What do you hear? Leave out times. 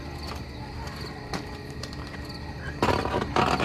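Crickets chirping steadily in the night background.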